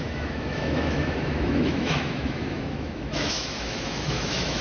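Single-post car-wash lift raising a car, with a steady low mechanical rumble. A loud hiss starts about three seconds in.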